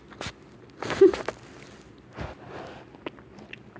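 Close-up mouth sounds of someone chewing soft, squishy gummy fruit snacks: small wet smacks and clicks scattered through, with a short, louder hum about a second in.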